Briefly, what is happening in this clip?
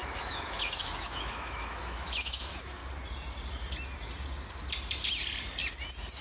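Small songbirds chirping and trilling in many short high calls, over a low steady rumble.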